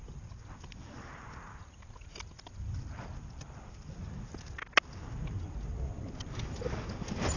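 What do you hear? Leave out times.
Metal tools and steel hub parts clinking and knocking as a truck's front wheel hub is taken apart.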